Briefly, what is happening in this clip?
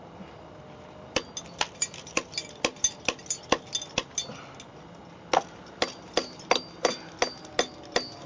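Climber's hammer striking a firmly set steel piton in a granite crack to loosen it for removal.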